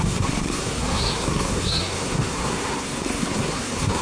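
Domestic cat purring faintly, a soft rapid pulsing rumble, with a brief thump near the end.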